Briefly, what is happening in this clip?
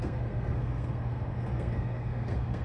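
Electric commuter train running along the track, heard from inside the car: a steady low hum under a constant rumble of running noise, with faint wheel clicks over the rails.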